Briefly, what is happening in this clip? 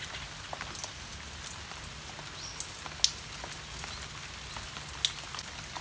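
Steady rain falling on leaves, with individual drops ticking, a few louder than the rest.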